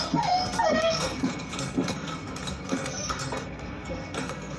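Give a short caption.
A dog whining: several runs of short, high squeals, each falling in pitch, over light clicks and knocks.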